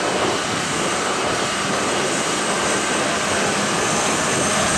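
Jet aircraft engine noise: a loud, steady rush with faint high whining tones in it, the deep rumble growing stronger near the end.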